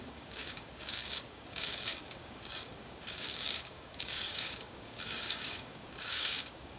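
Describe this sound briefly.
Heljestrand MK No. 4 straight razor scraping through lathered stubble on the first pass.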